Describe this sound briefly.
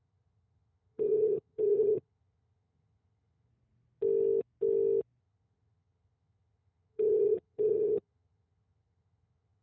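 British telephone ringing tone heard down the line while an outgoing call waits to be answered. It gives one single burst.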